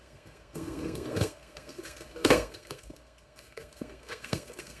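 A ballpoint pen scraping and tearing through packing tape on a cardboard box. There is a scraping stretch about a second in and a sharp rip near the middle, then a few light taps.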